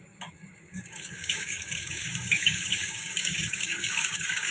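Cold water pouring in a steady stream over cooked sago pearls in a metal mesh strainer, starting about a second in, rinsing and cooling them.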